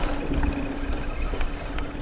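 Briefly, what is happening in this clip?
Wind rumbling on the microphone and choppy water lapping against a fishing boat's hull, over a steady low hum and a few light clicks.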